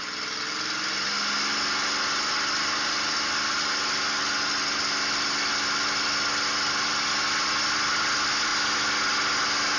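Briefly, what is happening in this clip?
P-51 Mustang's V-12 engine heard from inside the cockpit, throttled back for landing.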